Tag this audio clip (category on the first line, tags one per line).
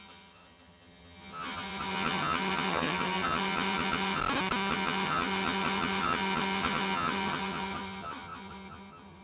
Sound effects > Objects / House appliances
field-recording
circuits
coil
ipad
pick-up
electric
magnetic
electromagnetic
field
noise
pickup
tablet
electrical